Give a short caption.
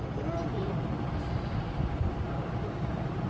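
Steady low background rumble.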